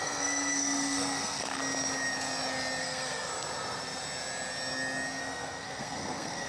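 Radio-controlled model airplane flying overhead, its motor and propeller making a faint, steady drone.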